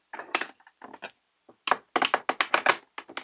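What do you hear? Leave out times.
Irregular clicks, taps and knocks of a screwdriver and fingers on the hard plastic case of a toy pinball game as its underside compartment covers are pried open and lifted off.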